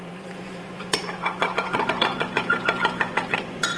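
Metal spoon stirring liquid plastisol in a glass measuring cup. From about a second in it clinks and scrapes against the glass several times a second.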